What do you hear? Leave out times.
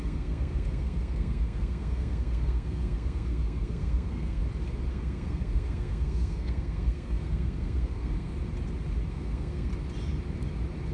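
Cabin noise of an Airbus A320 taxiing: a steady low rumble from the engines at idle and the airliner rolling along the taxiway, with a constant hum running through it.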